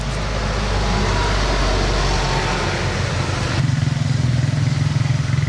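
Motor vehicle engine running steadily, a low hum that becomes stronger and steadier about four seconds in.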